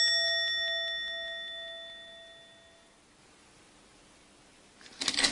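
A single bell-like ding strikes at the start and rings out, fading away over about three seconds. About four and a half seconds in, a brief burst of clicks and rustling.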